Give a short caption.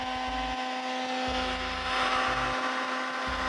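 Electric heat gun running steadily, its fan motor giving an even whine over a rush of hot air while shrinking heat-shrink tubing onto a soldered battery cable terminal.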